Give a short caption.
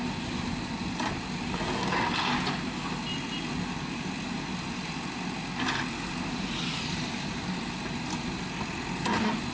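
JCB 3DX backhoe loader's diesel engine running steadily while the backhoe arm works.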